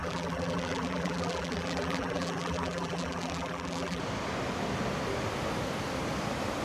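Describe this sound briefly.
Steady roar of Ram Falls, the water's rush an even, unbroken noise.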